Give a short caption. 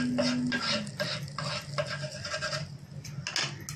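Butter sizzling as it melts and foams on a hot nonstick tawa over a low gas flame, with a steel spoon clicking and scraping against the pan as it spreads the butter around.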